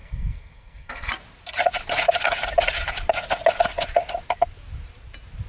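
Metal spoon stirring and scraping inside a wooden mortar of chili paste: a quick run of clinks, about four or five a second, each with a short metallic ring, from about one and a half seconds in to about four and a half seconds in.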